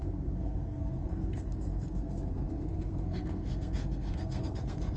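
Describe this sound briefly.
Paintbrush scratching and scrubbing acrylic paint onto a canvas in short, irregular strokes, over a steady low hum.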